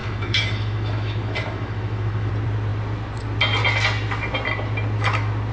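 Steel nuts, lock washers and bolts clinking as nuts are spun on by hand over lock washers onto the bolts through a steel shop-press frame: scattered light metallic clicks and taps, over a steady low hum.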